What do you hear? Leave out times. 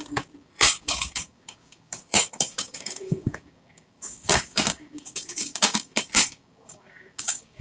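Plastic DVD cases handled one after another: sharp, irregular clacks and clicks as cases are picked up, turned over and set down on each other.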